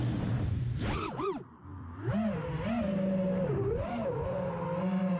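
FPV quadcopter's brushless motors whining over a steady rush of air, the pitch swooping with the throttle. About a second in they punch up and fall away almost to nothing for a moment, then come back on with a warbling, rising and falling whine.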